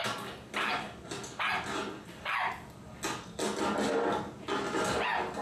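A human voice barking and yelping like a dog, about seven loud barks in a rough rhythm.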